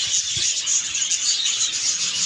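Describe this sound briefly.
A large flock of budgerigars chattering, a dense, continuous high-pitched twittering of many birds at once.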